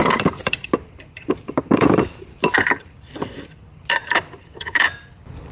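Serving spoon and plates clinking as rice pilaf is dished out: a string of irregular knocks and clinks, some with a short ring.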